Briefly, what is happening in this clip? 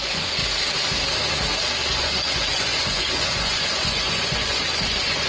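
Chicken and potato curry sizzling and bubbling in a frying pan as a little water is added, a steady hiss that slowly eases off, with a few faint scrapes of a wooden spatula.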